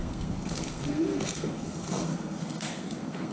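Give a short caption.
Small plastic parts bags being handled and cut open with a scalpel: light crinkles and small clicks.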